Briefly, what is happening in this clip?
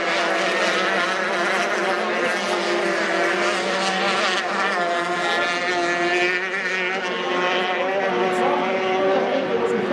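Formula 350 racing hydroplanes' outboard engines running at full throttle, a loud, steady engine whine made of several tones that drift up and down in pitch as boats pass.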